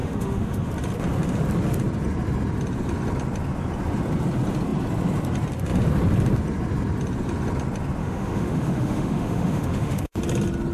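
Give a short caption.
Steady engine and road noise of a moving vehicle, heard from inside the cabin.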